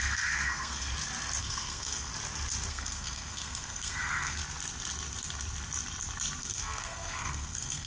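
Batter-coated sweet potato ball deep-frying in hot oil in a small clay kadai: a steady sizzle full of fine crackling pops.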